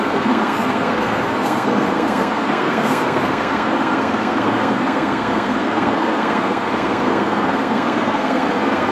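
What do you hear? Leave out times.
Steady rushing background noise at an even level throughout, with a few faint ticks.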